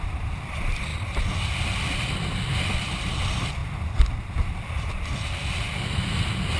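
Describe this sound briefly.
Wind buffeting an action camera's microphone over the rush and spray of water under a windsurf board planing across chop.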